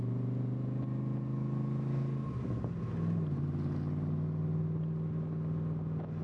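Ford 347 cubic-inch stroker V8 of a Shelby Cobra roadster running under way, heard from the open cockpit. The engine note is steady, breaks up briefly about two and a half seconds in, then settles at a slightly higher steady pitch.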